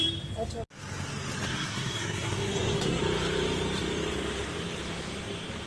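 Street traffic: a motor vehicle's engine and tyre noise swells about two and a half seconds in and then slowly fades, after a brief sound that cuts off abruptly about half a second in.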